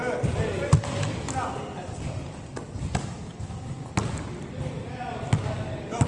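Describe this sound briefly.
A basketball being dribbled on a hardwood gym floor, with sharp bounces at irregular intervals.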